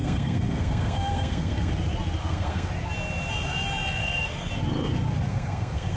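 Many motorcycles riding past in a dense procession, their engines a steady low rumble, with crowd voices mixed in. A high steady tone sounds for about two seconds in the middle.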